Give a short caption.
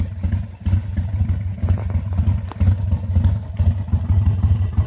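Harley-Davidson Sportster 1200 Seventy-Two's air-cooled 1200 cc V-twin, fitted with a Screamin' Eagle kit, idling loudly.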